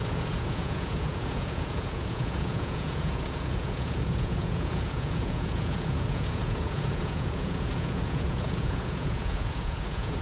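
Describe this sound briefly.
Steady rumble of a car driving on a wet highway, heard from inside the cabin, with heavy rain hissing on the windscreen and roof.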